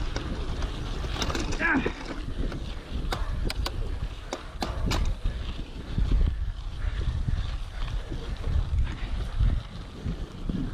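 Mountain bike rolling over a dirt singletrack, with wind buffeting the GoPro's microphone and sharp clicks and rattles from the bike over bumps. A short vocal exclamation about one and a half seconds in, and another voice just at the end.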